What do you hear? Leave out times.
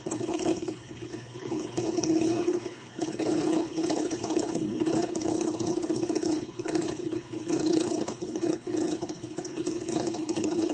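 Green plastic fidget spinner spinning flat on a wooden tabletop, giving a steady whirring hum with a hiss over it that swells and dips a few times.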